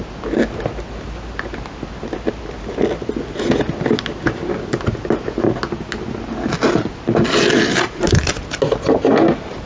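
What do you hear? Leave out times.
Fingernail picking and scratching at a clear tape seal on a cardboard box, with scattered small clicks.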